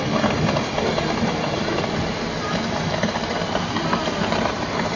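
Artificial rain spraying down over a miniature model town, a steady hiss of falling water, with a low steady hum underneath and faint voices of onlookers.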